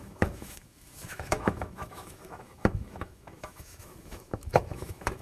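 Rubber and plastic air intake duct being worked onto the throttle body by hand: scattered knocks and clicks with soft rubbing between them.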